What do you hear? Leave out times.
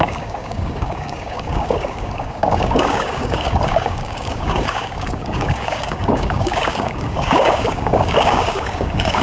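Water splashing and rushing around a canoe under way, with wind buffeting the microphone.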